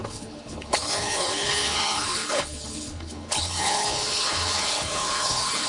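Jigsaw cutting through MDO plywood. It starts about half a second in, makes a short cut and stops, then starts again and cuts steadily, its motor pitch dipping briefly under the load of the cut.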